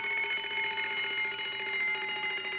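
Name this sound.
alarm clock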